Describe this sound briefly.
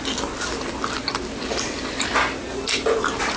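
Close-miked biting and chewing of corn on the cob: kernels crunching and snapping off the cob in irregular crisp clicks.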